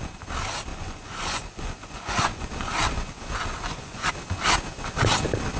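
Pastel stick rubbing and scratching across paper in a series of short strokes, a little more than one a second, the loudest near the end.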